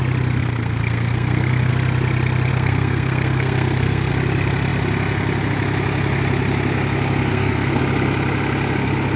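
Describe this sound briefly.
New Holland 4710 tractor's diesel engine running steadily under load while it pulls a rotavator through a flooded paddy, puddling the mud.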